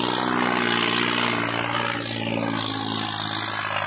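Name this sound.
tractor engine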